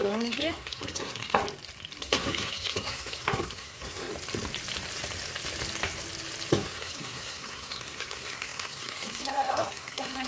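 Meat pieces and smashed garlic frying in ghee in a steel pot, sizzling steadily while a spatula stirs them, with scattered clicks and scrapes of the spatula on the pot. A short spoken word comes near the start.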